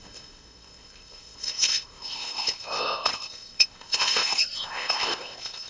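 Several short bursts of rustling and scraping from gloved hands and dry leaf litter, starting about one and a half seconds in. About three and a half seconds in there is a faint click and a few brief high chirps.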